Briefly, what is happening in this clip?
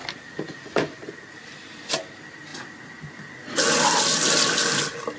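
A fork beating eggs in a ceramic bowl.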